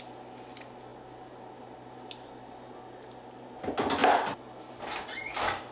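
A steady low hum, then from about four seconds in a run of five or so bursts of rustling and clattering as kitchen things are handled.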